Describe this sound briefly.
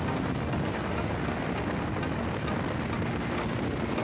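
Speedboat under way at speed on open water: a steady rush of engine, hull and spray noise with wind buffeting the microphone.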